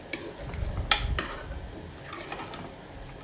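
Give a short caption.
Metal spoon stirring a thick curry of chickpeas and vegetables in a pressure cooker pot, the spoon scraping and clinking against the pot's side several times.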